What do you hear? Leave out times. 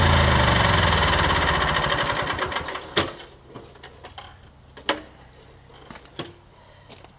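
Riding lawn tractor engine running at a steady speed with a rototiller engaged.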